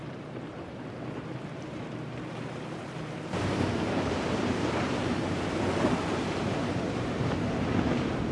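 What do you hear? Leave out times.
Motorboats running at speed past the listener one after another: a steady engine drone under the hiss of hull spray, wake and waves, with wind on the microphone.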